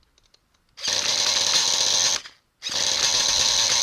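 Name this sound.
electric starter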